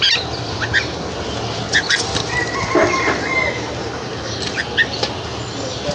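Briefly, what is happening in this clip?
A small flock of red-vented bulbuls feeding on rice in a metal tray: scattered quick taps of beaks and feet, wing flutters, and a few short chirps.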